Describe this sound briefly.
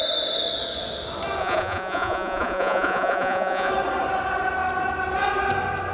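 Greco-Roman wrestlers grappling on the mat, with thuds of feet and bodies on the mat and voices calling out.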